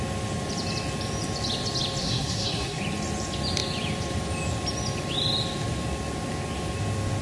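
A songbird singing a rapid jumble of high notes for about three seconds, followed by a few short notes, over a faint steady background hiss.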